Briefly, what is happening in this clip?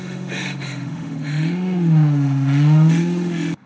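V8 engine of a Unimog working under load as it drags brush on a line, its pitch rising and falling as it is revved.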